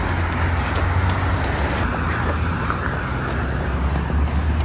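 Road traffic on a busy multi-lane road: a steady, noisy rumble without distinct single vehicle passes.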